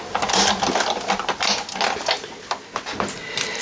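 Irregular clicks and light knocks from a Big Shot die-cutting machine as its handle is cranked and its acrylic cutting plates and thin metal Thinlits die are handled, with two louder clicks about half a second and just over one and a half seconds in.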